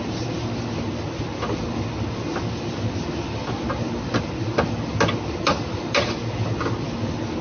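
Sharp clicks and snaps from work on a car's plastic underbody panel and its fasteners. The three loudest come about half a second apart a little past the middle, over a steady low hum.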